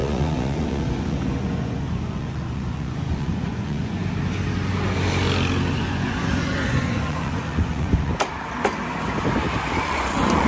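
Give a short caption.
A vehicle engine running with a steady low hum.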